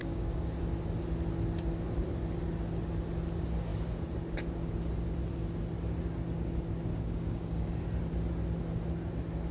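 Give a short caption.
A ship's diesel engine droning at one unchanging pitch over a steady low rumble.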